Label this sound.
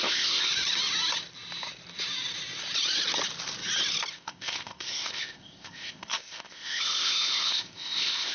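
RC truck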